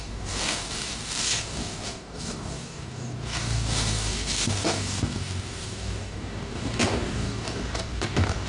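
Plastic bubble-wrap packaging crinkling as it is pulled off the parts of a robot vacuum in a cardboard box. A few sharp knocks and taps from handling come about halfway through and again near the end.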